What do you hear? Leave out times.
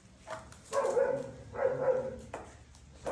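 An animal calling several times in short loud calls.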